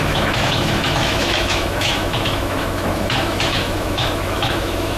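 Small desk noises: light clicks, taps and rustles, scattered irregularly, from people handling pens and papers, over a low steady hum.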